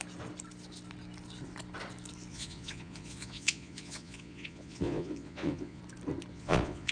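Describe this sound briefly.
Cat licking a squeezable lickable cat treat from its tube held in a hand: a steady run of small wet clicks and smacks.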